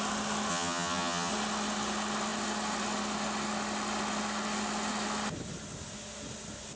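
Diesel railcar engine running close by: a steady drone with one constant hum. About two-thirds of the way through it cuts abruptly to a quieter, more distant drone of the same engine note.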